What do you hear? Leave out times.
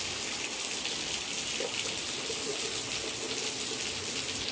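Steady rain falling, an even continuous hiss.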